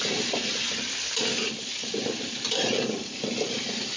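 A metal spatula stir-frying chunks of white radish, carrot and shiitake in a sizzling wok: a steady hot-oil sizzle with the vegetables clattering as they are turned, and two sharp scrapes of the spatula on the wok, at about one and a half seconds in and again nearly three seconds in.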